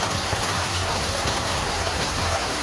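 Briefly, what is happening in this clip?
Small muddy stream running steadily, a constant rush of flowing water, with a few faint clicks.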